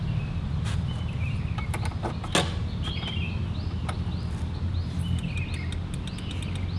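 Outdoor ambience: birds chirping in short, repeated calls over a steady low rumble, with scattered light clicks and one sharper click about two seconds in.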